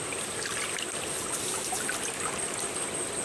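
Shallow muddy stream water splashing and dripping as hands and a bamboo spear move through it, with a cluster of small splashes and drips about half a second in.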